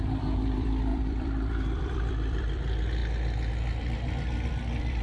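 A car engine running steadily, its sound heavy in the low end.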